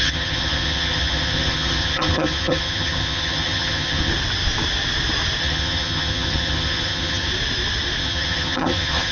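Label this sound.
insects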